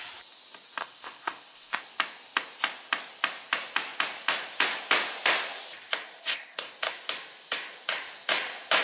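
A hand hammer striking repeatedly, about two to three sharp blows a second with short ringing tails, working at a wooden corner post of a wire-mesh chicken coop frame. A steady high insect drone runs underneath.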